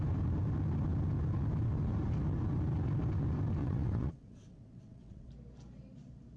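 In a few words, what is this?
car interior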